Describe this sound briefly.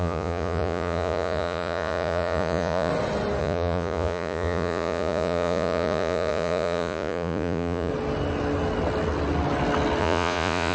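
The 3660 brushless electric motor of an RC snowblower spins its impeller with a steady whine while throwing powder snow.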